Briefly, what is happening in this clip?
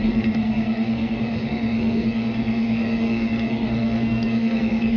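A steady mechanical hum on one low tone, growing somewhat louder later on.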